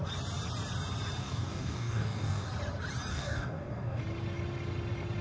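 Electric motors and gearboxes of a radio-controlled construction model whirring in several short spurts, starting and stopping, followed by a steady hum in the last second and a half.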